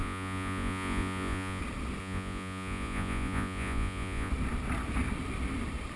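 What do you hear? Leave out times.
Steady rush of wind buffeting the microphone of a bicycle-mounted camera, with rolling road noise from the moving road bike.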